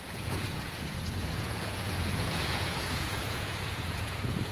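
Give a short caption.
Car driving through a deep ford: water rushing and splashing against the body over the low running of the engine, with one sharp knock early on. The water comes up high enough to flood the car.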